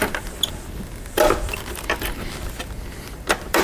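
Plastic wiring-harness connectors being unlatched and pulled off the back of a Harley-Davidson Road Glide's factory radio: a few sharp plastic clicks, the loudest about one and a half seconds in and two close together near the end.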